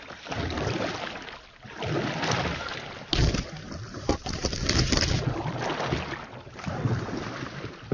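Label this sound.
kayak paddle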